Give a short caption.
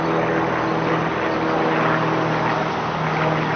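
Airplane flying high overhead.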